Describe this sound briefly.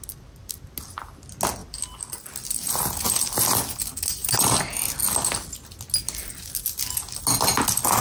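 Costume jewelry chains jangling and clinking together as they are handled and untangled, with rustling and crinkling mixed in. It comes in bursts.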